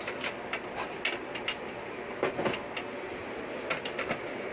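Light plastic clicks and knocks, a few scattered taps with a small cluster near the middle, from the plastic case of a UPS being handled and prised apart with gloved hands after its screws are out.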